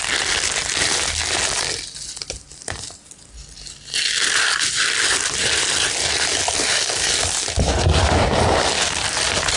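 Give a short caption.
Blocks of dyed gym chalk crushed and crumbled between bare hands: dry, crumbly crunching that comes in bouts.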